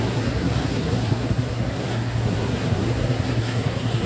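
Wind rushing over the microphone with a steady low rumble from a moving road vehicle.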